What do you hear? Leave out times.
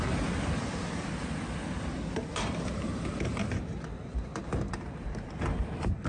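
Newly installed Trane X13 blower motor driving the blower wheel of a rooftop HVAC unit, a steady rush of moving air.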